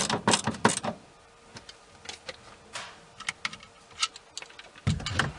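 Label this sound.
screwdriver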